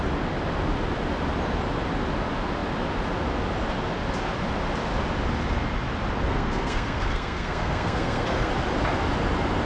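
Steady low rumbling background noise, with a couple of faint ticks in the middle.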